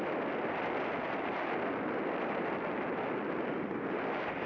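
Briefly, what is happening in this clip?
Wind buffeting the microphone of a camera on a paraglider in flight: a steady rush of airflow noise.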